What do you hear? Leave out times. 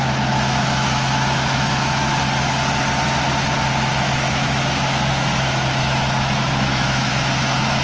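Massey Ferguson 385 tractor's four-cylinder diesel engine running steadily under heavy load as it pulls a loaded trolley, its front wheels lifting off the ground.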